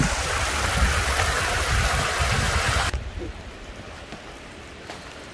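Small spring-fed stream running and splashing over rocks, with wind buffeting the microphone. It cuts off abruptly about two and a half seconds in, leaving a much quieter background.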